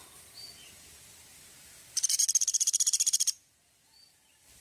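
Pelatuk sampit, a small woodpecker, giving one loud, rapid, high-pitched trilled rattle (its 'tembakan' call) lasting about a second and a half, a little after two seconds in. Faint short chirps come before and after it.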